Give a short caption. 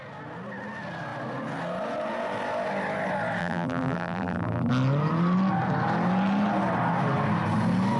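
Drift cars sliding, with engines revving up and down in repeated rising and falling sweeps and tyres squealing and skidding.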